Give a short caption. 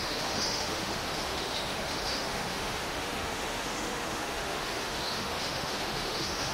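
A rainforest stream flowing with a steady rush.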